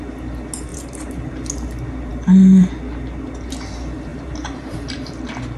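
Close-up eating sounds: a fork in a paper bowl of spaghetti, with soft chewing and mouth clicks. About two seconds in, one short, loud, steady-pitched hum.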